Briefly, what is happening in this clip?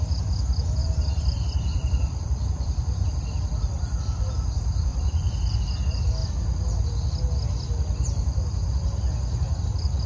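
A steady high-pitched insect chorus of crickets trilling across open rice fields.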